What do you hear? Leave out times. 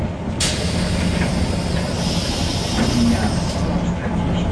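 Volvo 7000A city bus heard from inside the cabin: its Volvo D7C diesel engine and ZF 5HP592 automatic gearbox running steadily as the bus drives, the engine pitch shifting with speed.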